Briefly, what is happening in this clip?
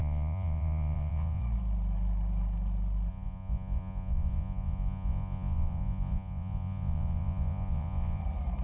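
Honda Shadow cruiser's V-twin engine running under way in city traffic.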